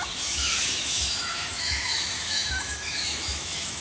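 Domestic turkey tom calling faintly and intermittently outdoors, with chickens close by and a steady outdoor hiss behind.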